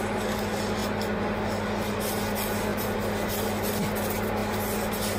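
Yarn being wound around the fingers to make a pom-pom, faint repeated soft swishes over a steady low hum, with a small click about three and a half seconds in.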